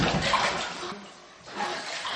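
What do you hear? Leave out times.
Water sloshing and splashing in a bathtub, with several short whimpering cries over it.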